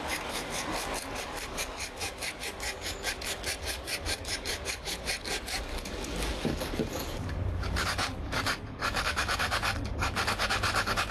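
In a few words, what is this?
sandpaper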